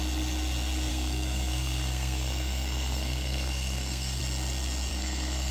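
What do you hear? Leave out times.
Dual-action polisher running steadily with a foam pad on car paint: a constant motor hum with a low drone.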